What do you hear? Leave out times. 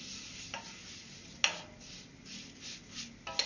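Metal spoon stirring and scraping vermicelli in a stainless steel pot, with many irregular clicks and scrapes against the pot, over a light sizzle of the noodles toasting in a little vegetable oil as they begin to brown.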